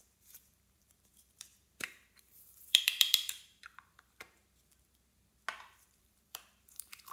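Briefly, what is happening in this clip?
Hands handling small plastic makeup containers and slime at close range: scattered sharp plastic clicks and taps, with short sticky, crackling squishes as the contents are squeezed out, separated by quiet.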